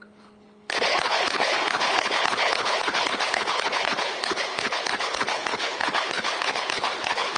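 Glock 17 9mm pistol fired rapidly: a long, fast string of sharp shots starting suddenly about half a second in and running on without a break.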